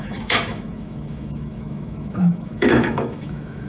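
Metal kitchenware clanking: a sharp clank of a wire whisk or stainless steel saucepan about half a second in, then a softer clatter near three seconds.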